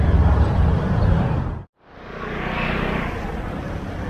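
Outdoor city street ambience with a heavy, uneven low rumble that cuts off abruptly a little before halfway through; a quieter street ambience then fades in and swells briefly before settling.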